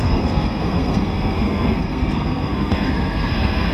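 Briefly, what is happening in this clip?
Panavia Tornado jets' twin RB199 turbofans: a steady, loud jet roar from an afterburning take-off run.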